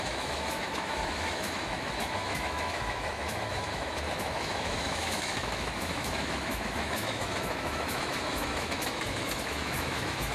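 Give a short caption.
Train rolling over track: a steady low rumble with frequent sharp clicks of wheels over rail joints.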